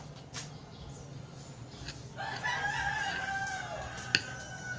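A rooster crowing once, one long call starting about halfway through and dropping in pitch at its end. A single sharp click follows near the end and is the loudest moment, with a few fainter clicks earlier.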